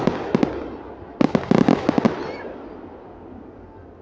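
Fireworks shells bursting into crackling stars: rapid runs of sharp pops, with a second cluster about one and a half seconds in, each dying away in a rolling echo.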